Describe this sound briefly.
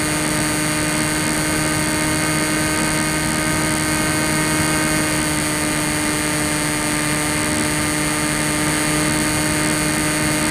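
Tek Sumo foam flying wing's brushless electric motor and propeller, heard from onboard in flight: a steady drone with a high whine over rushing air.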